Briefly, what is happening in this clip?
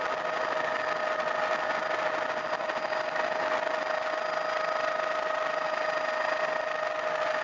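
Small helicopter's engine and rotors heard from inside the cabin through take-off and low flight: a steady whine over a constant mechanical drone.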